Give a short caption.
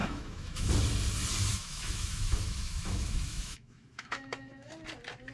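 Meat and hot dogs sizzling on the hot grate of a gas grill, a steady hiss.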